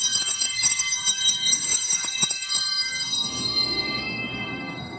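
Altar bells, a cluster of small Sanctus bells, shaken in a rapid jingling peal that marks the elevation of the chalice at the consecration. The shaking stops a little over three seconds in and the ringing fades away over the next second or so.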